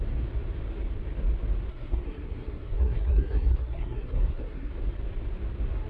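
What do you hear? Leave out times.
Moving passenger train heard from inside the coach: a steady low rumble of wheels and running gear on the track.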